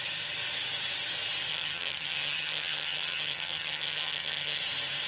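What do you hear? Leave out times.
Steady hiss of air blowing out of a small capillary-tube stub on a refrigerator's refrigerant line as the sealed system is purged of air before the freon charge; the stream is still strong, so the air is not yet exhausted.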